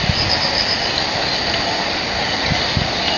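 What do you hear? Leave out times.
Black-silver plastic mulch film crinkling as it is pulled taut and pinned at the edge.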